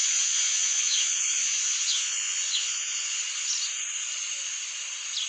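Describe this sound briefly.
Compressed air hissing out through the open valve of a refrigeration gauge manifold as a refrigerator system pressurised to 120 psi for leak testing is vented.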